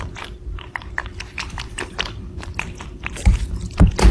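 Rabbit chewing a cherry tomato: quick, wet crunching bites, several a second, with a few louder thumps near the end.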